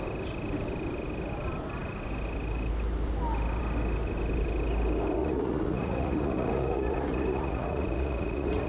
Nangang Park, Taipei - Nangang Park
The park's natural sound, Distant sound truck broadcasting, Aircraft flying through, Rode NT4+Zoom H4n